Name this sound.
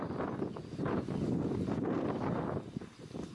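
footsteps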